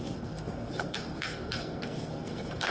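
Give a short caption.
A deck of tarot cards being shuffled by hand, making an irregular string of sharp card snaps and taps.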